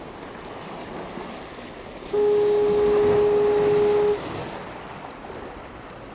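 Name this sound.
horn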